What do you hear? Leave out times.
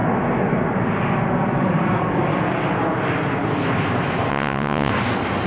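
Boeing 777-300 jet airliner on final approach with gear down, its engines a steady roar that grows louder and brighter as it comes overhead.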